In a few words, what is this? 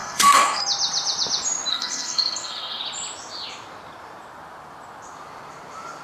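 air rifle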